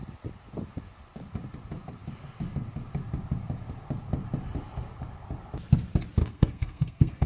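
Paintbrush dabbing resin into fibreglass matting over a van's metal roof panels: a run of short taps, irregular at first, then steady at about four or five a second and louder from about five and a half seconds in.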